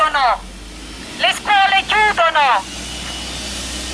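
A woman's voice through a handheld megaphone, harsh and amplified, in two short phrases, over the low rumble of a passing city bus and traffic, which is heard alone in the last second.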